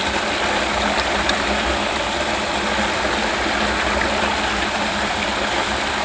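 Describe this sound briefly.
Water rushing and churning steadily as a whirlpool vortex swirls down a drain hole, with a steady low hum underneath.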